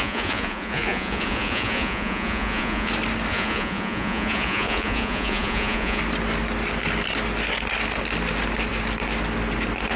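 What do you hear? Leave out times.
A sheet of paper being folded and creased by hand close to a clip-on microphone: irregular crinkling and crackling over a steady low hum.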